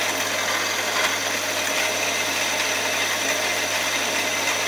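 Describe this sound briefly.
Milling machine spindle running steadily while a small drill bit bores bolt holes into a solid aluminium block: a constant motor hum with a few fixed whining tones.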